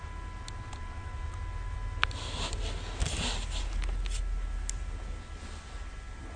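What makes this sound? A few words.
room tone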